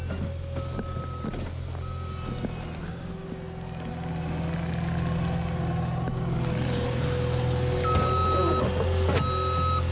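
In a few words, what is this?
loader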